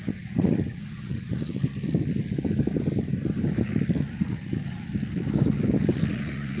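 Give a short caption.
Aeronca Champ light plane's small flat-four engine and propeller at full throttle on the takeoff run.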